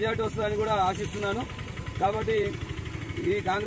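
A man speaking Telugu close to the microphone, in phrases with short pauses, over the steady low rumble of an engine running in the background.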